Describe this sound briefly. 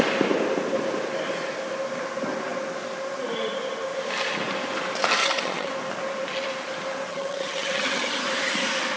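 Hockey goalie's skate blades scraping and carving the ice in short sweeps as he shuffles and pushes across the crease.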